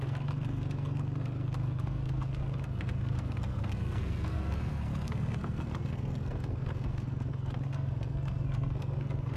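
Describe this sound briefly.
Harnessed cart horse trotting fast on a paved road, its hooves clip-clopping in a quick, steady beat over a loud, steady low drone.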